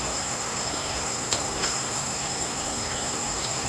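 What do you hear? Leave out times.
Insects trilling steadily at two high pitches, with a dozen or so short sharp clicks and taps scattered through.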